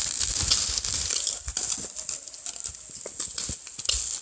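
Meat skewers sizzling over hot charcoal in a mangal, with irregular sharp crackles and pops as fat drips onto the embers.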